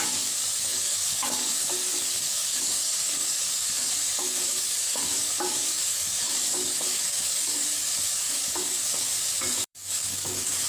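Chopped onion and tomato sizzling in hot oil in a kadhai, stirred with a wooden spatula that clicks and scrapes against the pan now and then. The sound drops out for a split second about nine and a half seconds in.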